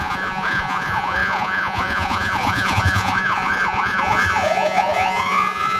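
Emergency vehicle siren on the fast up-and-down yelp, about two to three sweeps a second. About five seconds in it switches to a slow rising wail that climbs and holds, over a low rumble of traffic.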